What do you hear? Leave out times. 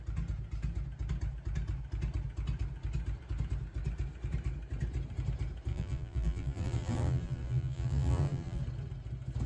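1998 Harley-Davidson Heritage Springer's Evolution V-twin idling with a steady low pulse.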